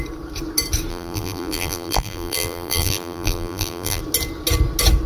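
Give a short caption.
Metal wire whisk stirring attiéké (grainy cassava couscous) in a glass bowl.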